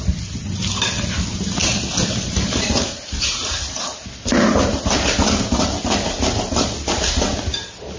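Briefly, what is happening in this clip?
Wire whisk beating thick cake batter by hand in a glass bowl: rapid, uneven clicking and tapping of the wires against the glass.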